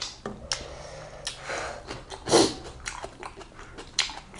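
Close eating sounds: chewing, biting and mouth smacks of people eating rice and chicken by hand, with scattered small clicks and one louder burst about two and a half seconds in.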